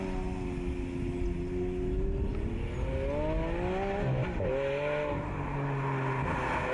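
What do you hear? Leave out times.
Lamborghini Aventador LP700-4's V12 engine revving up and down as the car is driven through bends. Its pitch eases off and climbs again several times.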